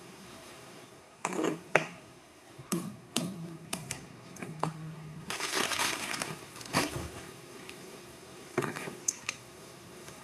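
Metal parts of a scooter's CVT variator and its roller weights clinking and clattering as they are handled and set down on a workbench, with a plastic parts bag rustling about five and a half seconds in.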